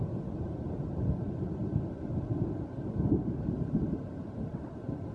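Low rolling thunder rumbling from a storm, swelling to its loudest a little past the middle.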